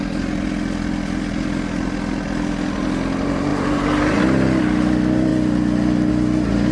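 Sport motorcycle engine running steadily at low city speed, heard from the rider's own bike. About four seconds in the revs step up a little and hold.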